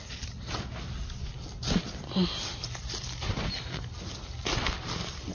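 Gloved hands rummaging through loose soil, roots and dry leaves in a grow bag, with soft, irregular rustling and scraping.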